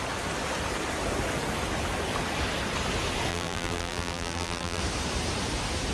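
Heavy ocean surf breaking over shore rocks, a steady rush of churning white water.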